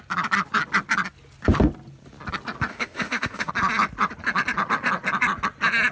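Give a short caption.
A flock of chickens and ducks feeding on scattered dried mealworms, with busy clucking and rapid ticking of pecks.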